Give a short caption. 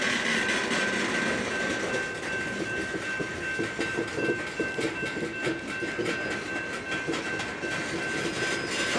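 Loaded BNSF coal train rolling past, its wheels clattering and clicking over the rail joints, with a grade-crossing bell ringing steadily.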